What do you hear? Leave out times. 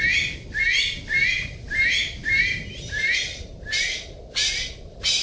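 Golden pheasant calling.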